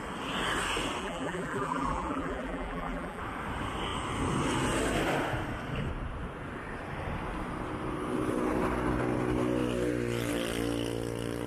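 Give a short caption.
Road traffic passing close by on a busy multi-lane road bridge: cars and vans swell up and fade away one after another with tyre noise and engine hum.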